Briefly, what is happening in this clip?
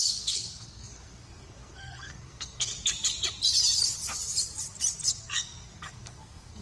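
Baby macaque crying.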